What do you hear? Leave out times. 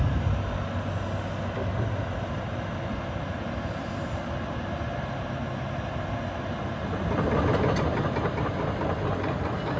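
Doosan DX225LC-3 crawler excavator's diesel engine running under load with its hydraulics working as the upper structure slews round and the boom lifts and lowers.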